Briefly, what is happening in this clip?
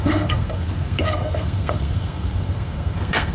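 Whole spices frying in hot oil in a non-stick kadai, with sparse light ticks and pops.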